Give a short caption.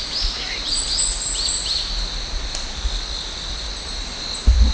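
Forest ambience: small birds giving short, high chirps over a steady, high-pitched insect drone.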